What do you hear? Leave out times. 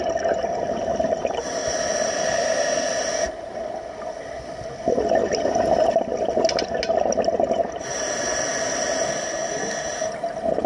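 Scuba diver breathing through a regulator underwater.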